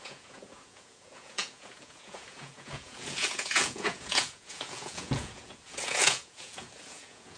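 H&H Thin H elastic pressure bandage being pulled and wrapped around a leg: fabric rustling and brushing in several short spells, with a soft low thump about five seconds in.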